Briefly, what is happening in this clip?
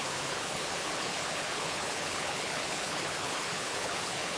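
Water pouring over a small stone weir and rushing through a rocky mountain stream: a steady, even rush.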